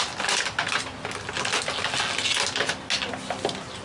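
Clear plastic toy bag crinkling and rustling as it is handled, a rapid, uneven series of crackles.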